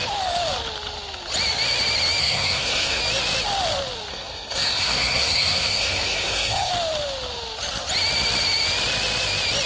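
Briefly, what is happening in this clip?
Race car engine running hard on a small dirt oval: it holds high revs down each straight.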